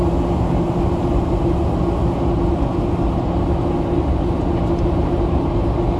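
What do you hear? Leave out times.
Steady cabin drone of a Boeing 737 on final approach, heard from a passenger seat: engine and airflow noise with a constant low hum, unchanging throughout.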